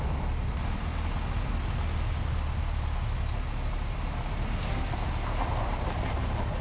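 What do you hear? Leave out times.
BMW R 1250 GS boxer-twin engine running steadily as the motorcycle rides along a gravel road, under a constant low rumble.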